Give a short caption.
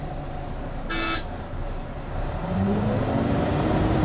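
Volvo B9TL double-decker bus's six-cylinder diesel engine pulling away.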